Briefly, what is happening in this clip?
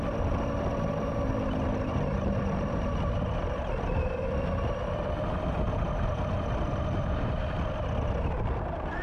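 Electric motor of an FTX Carnage RC truck whining as it drives, heard from a camera on its roof, with its pitch rising and falling with speed.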